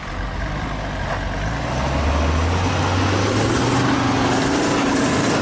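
Toyota 1PZ 3.5-litre five-cylinder diesel in a J70 Land Cruiser, driving up and getting louder as it comes close, its engine note rising slightly about one and a half seconds in.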